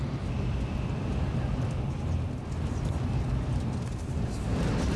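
Steady low rumble inside a Shinkansen bullet train's cabin while it runs at speed, growing a little louder and fuller near the end.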